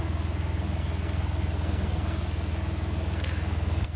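Narrowboat diesel engine ticking over in neutral, a steady low pulsing drone that holds an even level throughout.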